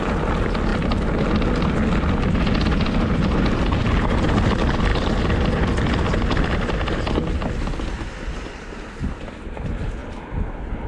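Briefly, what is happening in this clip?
Wind rushing over the microphone and tyres rumbling on the trail while a mountain bike rides at speed, a steady dense roar.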